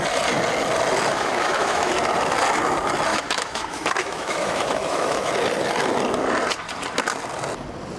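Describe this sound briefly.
Skateboard wheels rolling on concrete paving, with sharp clacks of the board popping and landing.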